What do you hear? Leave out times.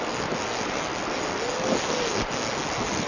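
Steady rush of flowing river water.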